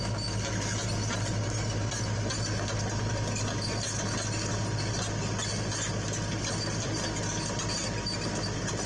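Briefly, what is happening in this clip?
Sany SY75C mini excavator's diesel engine running steadily while its steel crawler tracks clatter as it travels.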